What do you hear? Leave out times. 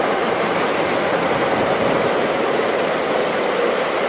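Surf breaking and washing over the shallows, with a steady engine hum beneath it.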